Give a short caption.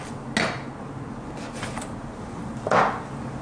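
Hard plastic and metal parts being handled and set down on a work board: five sharp clacks.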